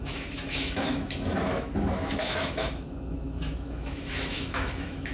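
Kitchen clatter: a run of clicks and clunks as a bottle, a small jar and other items are handled and set down on a wooden table, loudest about two and a half seconds in, with a few lighter knocks near the end. A steady low hum runs underneath.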